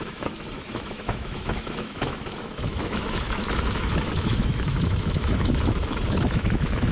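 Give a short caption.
Mountain bike riding fast down a rough trail, the bike rattling and clattering with many quick clicks and knocks.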